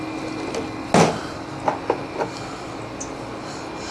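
NewAir ClearIce40 countertop clear-ice maker running with a faint steady hum. A sharp knock comes about a second in, followed by a few light clicks, as the unit is handled.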